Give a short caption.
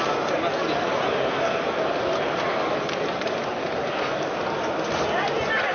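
Arena crowd noise during a boxing bout: many voices talking and calling out at once in a large hall.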